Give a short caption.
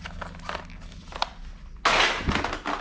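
Hard plastic toy guns clacking and knocking as they are handled and set down on a heap of plastic toys.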